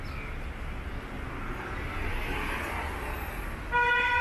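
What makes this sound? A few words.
car horn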